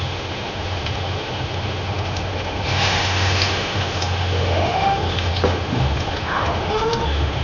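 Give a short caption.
Batter-coated brinjal slices sizzling in hot oil in a wok.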